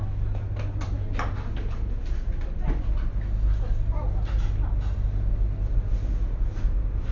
Poznan, Sobieskiego housing complex - marketplace
(binarual recording) walking along a small marketplace. a rather small corridor made of two rows of small shops on both sides. not to many customers on a weekday. starting in a baker's shop, ending on a noisy street. (roland r-07 + luhd PM-01 bins)